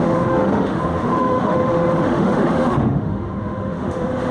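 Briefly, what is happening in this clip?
Semi-automatic cement bag loading machine running inside a railway goods wagon: a steady mechanical din with a constant hum, broken by a few sharp knocks.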